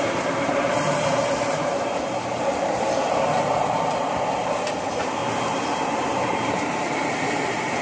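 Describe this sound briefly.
Automatic toilet-roll and kitchen-towel packaging machine running: steady mechanical clatter and hiss with scattered clicks and knocks.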